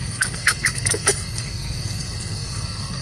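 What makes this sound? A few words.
animal calls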